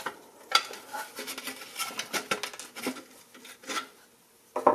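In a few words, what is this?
cordless drill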